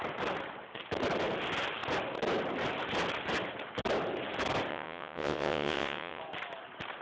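Many fireworks going off in quick succession: a dense crackle of bangs and pops that thins out about six and a half seconds in.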